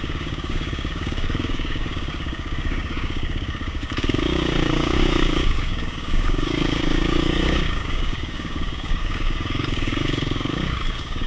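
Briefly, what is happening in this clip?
Dirt bike engine running while being ridden along a rough trail.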